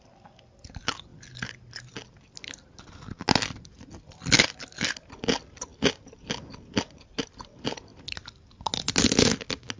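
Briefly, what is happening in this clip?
Close-miked chewing of crispy fried rice-field crabs, the whole shells cracking between the teeth in rapid, irregular crunches.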